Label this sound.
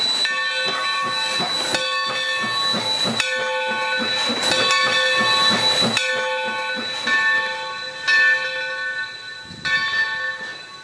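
locomotive bell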